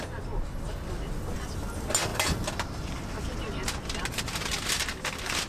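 Clicks and scraping from work at a taiyaki griddle's blackened cast-iron molds, coming in clusters about one and a half seconds in and again through most of the last two seconds, over a low steady street hum.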